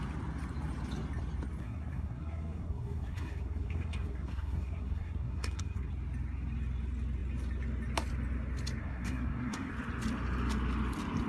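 A steady low rumble underlies small wet splashes and clicks of mud and water being worked by hand around a dug pit with a plastic basin set into it. The rumble changes near the end as hoe work begins.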